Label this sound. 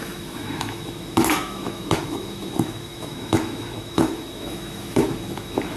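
pry tool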